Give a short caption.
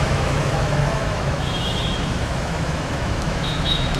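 Hyundai Tucson power tailgate closing under its own motor: a steady low hum.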